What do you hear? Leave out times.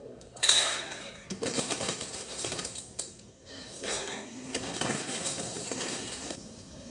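Plastic packet of dry penne pasta crinkling and rustling as it is handled, the pasta rattling inside, in three bouts with short pauses between.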